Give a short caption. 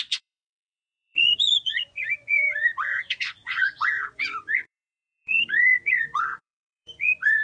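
Young white-rumped shama singing four short bursts of quick whistled notes that rise and fall, mixed with sharp chips, with short pauses between the bursts.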